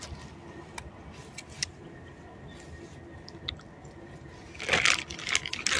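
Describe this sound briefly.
A dog crunching a hard treat: a few faint clicks.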